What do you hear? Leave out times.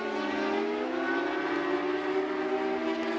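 Several superbike engines running at high revs at once. Their pitch keeps rising and falling as the riders work the throttle and change gear.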